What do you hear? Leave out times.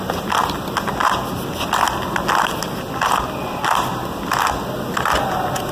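Plastic 3x3 Rubik's cube having its layers turned by hand through a solving algorithm.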